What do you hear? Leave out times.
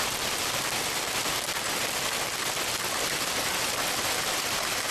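Steady rain: an even hiss with scattered ticks of single drops.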